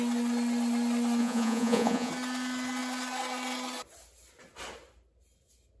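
Electric detail sander running with a steady motor whine as it sands a wooden hatchet handle, then switched off about three and a half seconds in. A few faint knocks follow.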